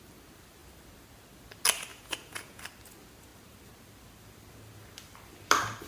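Light clicks and taps of a glass nail polish bottle and its screw cap being handled: a cluster of small clicks about one and a half to two and a half seconds in. Near the end come two sharper knocks about half a second apart, as a lipstick tube is set down in the glass baking dish.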